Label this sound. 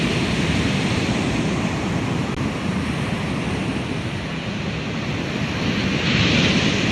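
ocean waves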